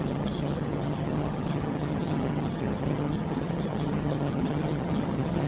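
Whiteboard marker writing on a whiteboard: faint, light squeaky strokes.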